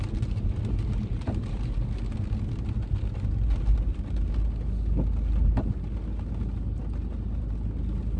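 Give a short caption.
Car cabin noise while driving in rain: a steady low rumble of the moving car with scattered raindrops tapping on the glass and roof.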